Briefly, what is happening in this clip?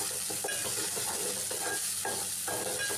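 Onions, ginger-garlic paste and turmeric frying in oil in a metal pot, sizzling steadily while a steel spoon stirs and scrapes the pot in irregular strokes: the masala base being sautéed before the meat is added.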